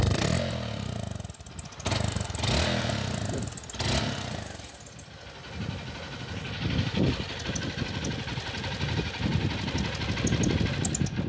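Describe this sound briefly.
Motorcycle engine revved in a series of throttle blips.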